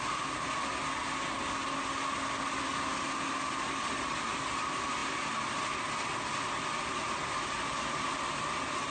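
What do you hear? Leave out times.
Jonsen SD300-WJS+3D wet deburring machine running, its wide sanding belt and planetary disc brush heads giving a steady whirring noise with a strong high hum.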